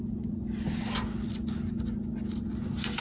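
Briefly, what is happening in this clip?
Paper picture-book pages handled and turned: a hand sliding over and rustling the paper.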